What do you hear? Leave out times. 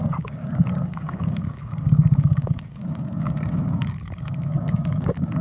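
Muffled underwater noise picked up by a camera submerged in the sea: a constant low rumble of moving water with scattered clicks and knocks.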